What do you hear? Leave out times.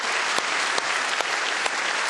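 Large audience applauding steadily, a dense wash of clapping with single sharp claps standing out.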